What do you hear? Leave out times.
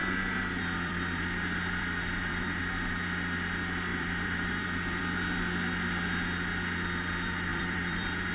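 Electric motor and propeller of a Multiplex EasyStar II radio-control plane, running with a steady whine. Its pitch steps to new levels as the throttle changes.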